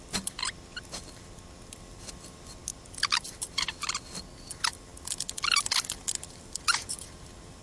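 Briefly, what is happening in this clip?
Small plastic clicks, taps and crinkles from hands working on a laptop's underside: the bottom cover being pried off and clipped back on, and a RAM module being unpacked from its plastic packaging and fitted.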